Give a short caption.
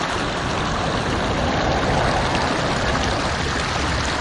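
Shallow meadow creek running over rocks: a steady rush and trickle of flowing water.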